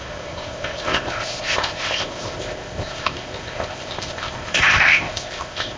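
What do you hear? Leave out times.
Puppies and a cat eating dry kibble from one bowl: irregular small crunches and clicks of kibble against the bowl.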